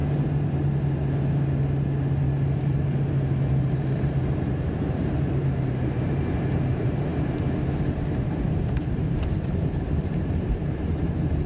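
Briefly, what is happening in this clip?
Cabin noise of a Boeing 747-400 rolling on the ground after landing: a steady rumble from its General Electric CF6 engines and airflow.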